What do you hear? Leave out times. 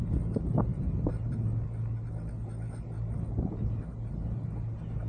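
Steady wind rumble on a camera microphone held out of a moving gondola cabin, with a constant low hum of vibration from the cabin coming through the selfie stick.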